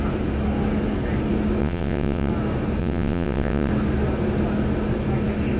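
Steady drone of a NABI 416 transit bus, heard from inside the passenger cabin: a constant low hum with no change in pitch.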